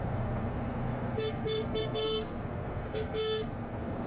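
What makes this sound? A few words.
bus horn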